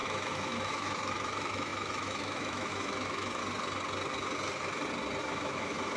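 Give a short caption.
35mm cinema projector running: a steady mechanical whirr and hum that holds at an even level.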